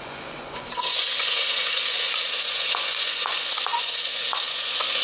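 Sliced onions hitting hot oil in a pressure cooker start sizzling about a second in, a steady hiss that holds. A few light knocks come from the wooden spatula scraping the onions out of a glass bowl.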